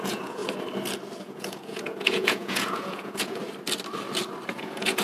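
A thin sheet of paper rustling and crinkling as it is folded and pressed by hand, with scattered light crackles.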